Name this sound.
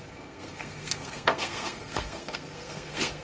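hand handling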